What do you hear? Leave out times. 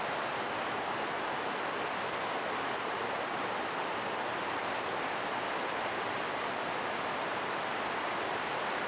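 River rapids rushing over and between rocks: a steady, even rush of white water with no change.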